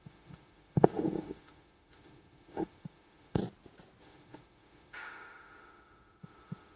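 Antique Kienzle wall clock striking on its coil gong: two gong strokes about two seconds apart, each ringing and fading slowly. Before them come a few knocks and clicks while the minute hand is pushed round to twelve.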